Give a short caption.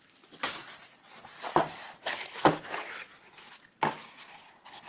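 Cardboard box being opened and its contents handled: scattered light knocks, taps and scrapes of cardboard flaps and packed cables.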